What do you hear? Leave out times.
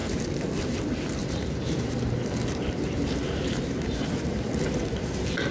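Indistinct murmur of many voices and general hubbub in a large hall.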